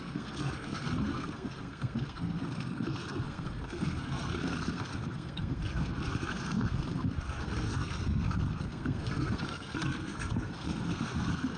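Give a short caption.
Water splashing and churning as a homemade pedal kayak's paddle-wheel propellers turn through the sea, with wind rumbling on the microphone.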